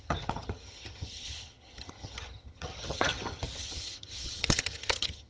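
A paper picture book handled close to the microphone as it is put down: irregular rustling of its pages and cover with scattered clicks and knocks, the loudest a sharp knock about four and a half seconds in.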